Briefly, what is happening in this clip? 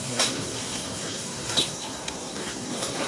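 A few short animal calls and some sharp clicks, scattered over a steady outdoor background.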